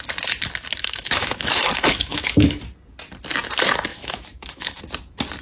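Foil wrapper of a trading-card pack being torn open and crinkled in the hands, an irregular crackling with a soft bump about two and a half seconds in and a brief pause after it.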